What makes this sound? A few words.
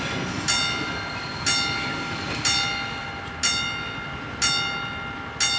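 crossing bell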